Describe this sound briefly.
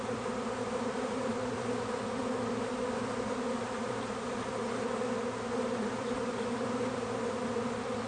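Honeybees buzzing in a steady, unbroken hum.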